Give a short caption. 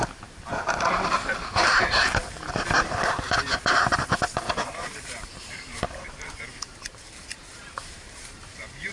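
Camping gear being handled and packed: rustling and scraping of a foam sleeping mat, a backpack and plastic bags, coming in irregular bursts with quiet stretches between.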